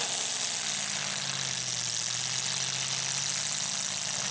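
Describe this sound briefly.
Lifted mud trucks' engines running and revving as they drive through a mud pit, the pitch rising and falling with the throttle over a steady wash of noise.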